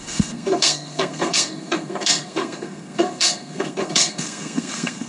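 Fishing gear being handled: a run of about five sharp clacks with rustling between them, a little under a second apart.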